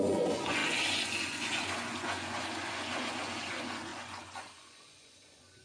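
1980s American Standard Instanto toilet flushing through its flushometer valve: a loud rush of water starts suddenly and runs steadily, then drops away after about four and a half seconds to a fainter run of water.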